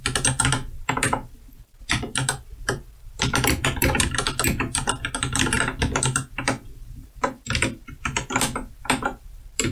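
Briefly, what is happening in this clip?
Typing on a computer keyboard: quick runs of keystrokes broken by short pauses.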